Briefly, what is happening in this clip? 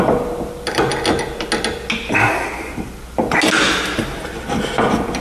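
Hand tool clanking and scraping against a rusty rear brake caliper's parking brake cable bracket and lever as the cable is pried loose.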